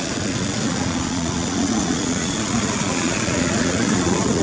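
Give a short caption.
Motor vehicles passing on a nearby road, over a steady background hum.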